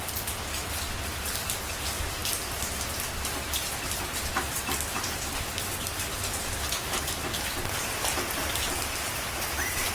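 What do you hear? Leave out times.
Heavy rain pouring down in a storm.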